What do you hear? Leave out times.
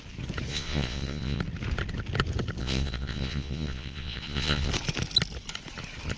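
Mountain bike ridden fast down a dirt trail: tyres running over dirt and roots, with frequent rattles and knocks from the chain and frame over bumps, over a steady rumble of wind on the microphone.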